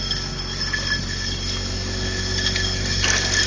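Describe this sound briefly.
Mud Dog hydro excavator's vacuum system running steadily, with a low drone and a high whine, as soil and gravel rush up the suction tube while a water lance loosens them.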